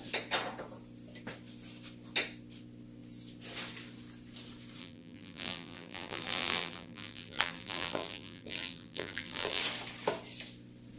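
Whole spices (bay leaf, star anise, cardamom, cloves) sizzling in hot vegetable oil in a pan, with scattered crackles and pops and a hiss that thickens in the middle, over a steady low hum. Near the end a wooden spatula stirs them around the pan.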